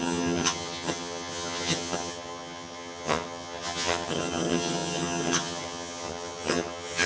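Automatic gimbap-cutting machine running in two short bursts about five seconds apart, with sharp clicks and knocks in between.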